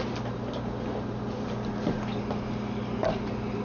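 Handling noise as a leather pouch with a horn toggle is set down on a wooden slab: two short knocks, a soft one about two seconds in and a louder one just after three seconds, over a faint steady low hum.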